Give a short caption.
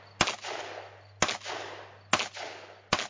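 Gunshots from a competitor's firearm at a 3-Gun match, each sharp report trailing off in an echo.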